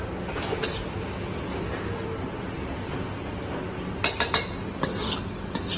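Short clinks and clatters of cooking utensils and dishes, in a few quick clusters, over a steady low background hum.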